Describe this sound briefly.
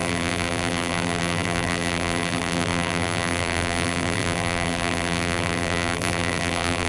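Anca FastGrind 5DX CNC tool and cutter grinder running: a steady machine hum with a low drone and a faint high whine.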